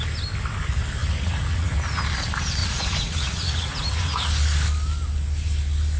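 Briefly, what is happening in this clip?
Pieces of meat being dropped into hot oil in a large wok-shaped pan, sizzling steadily, with a few short clicks as pieces land. Birds chirp repeatedly over it in short calls that rise and fall.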